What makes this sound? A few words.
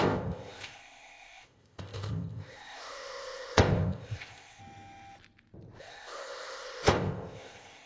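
rivet tool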